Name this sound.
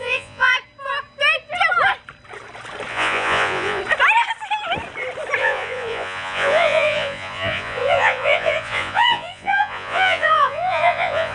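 water splash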